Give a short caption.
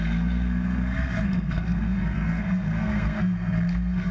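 2015 Polaris RZR 1000XP side-by-side's twin-cylinder engine racing.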